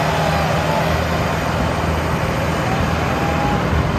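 Diesel engines of a Sonalika 750 DI and a New Holland 3630 tractor running with a steady, even low drone.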